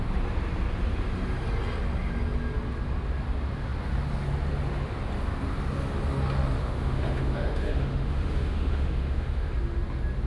Da'an Rd., Da'an Dist., Taipei City - Walking along beside the Traditional Market
Traffic Sound, A variety of small restaurants, Walking along beside the Traditional Market